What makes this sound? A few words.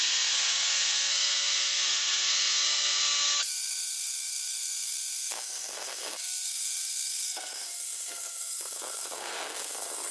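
angle grinder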